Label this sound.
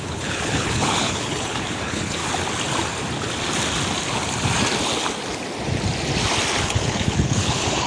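river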